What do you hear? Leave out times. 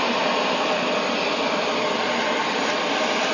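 Blow dryer forcing air into a charcoal-grill forge: a steady whooshing hum of the blower and air through the coals.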